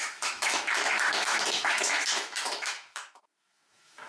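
A small audience applauding, the clapping loudest about a second in and thinning out, then cut off abruptly about three and a half seconds in.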